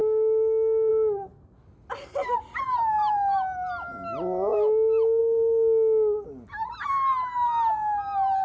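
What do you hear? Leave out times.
Dog howling, about six long howls in a row.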